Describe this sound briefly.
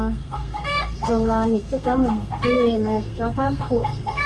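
A woman talking continuously in Hmong, her voice often held on level pitches.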